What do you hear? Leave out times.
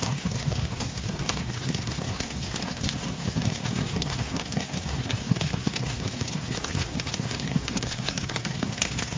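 Wood fire burning in a fireplace: steady low flame noise with frequent sharp, irregular crackles and pops from the burning wood.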